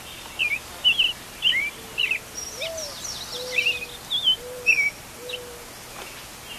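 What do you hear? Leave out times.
Birds chirping: a scattering of short, quick high chirps over a quiet background.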